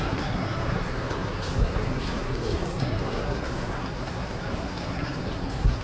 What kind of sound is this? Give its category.
Sound effects > Human sounds and actions